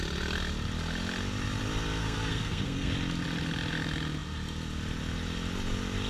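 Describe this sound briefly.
Trail motorcycle engine running as it is ridden, its pitch rising and falling again and again with the throttle, with a few sharp knocks.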